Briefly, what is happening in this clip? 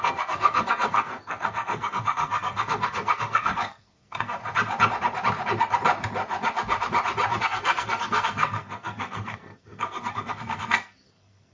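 Small hand file rasping along the edge of a thin pure-tin sheet pendant in quick, rapid strokes, taking off the sharp cut edges.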